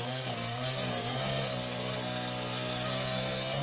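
Petrol chainsaw running at high revs, sawing through a log, its engine pitch wavering slightly as it cuts.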